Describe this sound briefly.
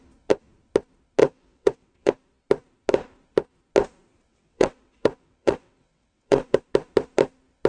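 Drum rhythm exercise tapped out with two sticks on a folder used as a practice pad.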